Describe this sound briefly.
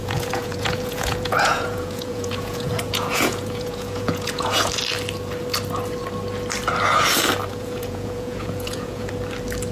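Close-up sounds of a durian being pulled apart by hand and its soft flesh eaten: irregular short tearing, squishing and chewing noises. A faint steady hum runs underneath.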